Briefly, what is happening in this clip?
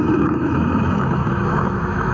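Electric food chopper running, its motor spinning the blade through meat in a stainless steel bowl. It starts abruptly and runs steadily.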